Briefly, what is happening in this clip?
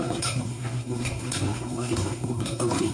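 A wire whisk beating a thick semolina batter in a plastic bowl, its wires scraping and clicking against the bowl in a quick, uneven rhythm.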